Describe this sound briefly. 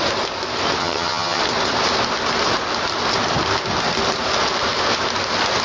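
O scale model trains running on two-rail track: a steady hissing rattle of metal wheels rolling over the rails, thick with fine clicks.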